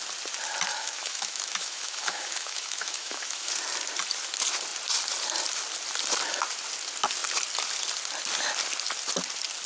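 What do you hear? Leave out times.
Steady rain pattering on forest foliage, with scattered crackles and snaps of footsteps through wet undergrowth and leaf litter.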